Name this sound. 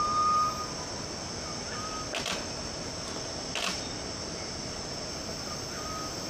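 pitta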